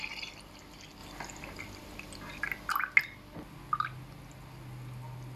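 Orange juice poured from a jug into a glass over ice cubes, a faint liquid trickle, with a few light clinks about three seconds in.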